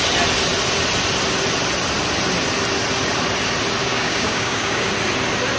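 Steady hum and hiss of a running Mori Seiki SL-25 CNC lathe, with one steady mid-pitched tone in it.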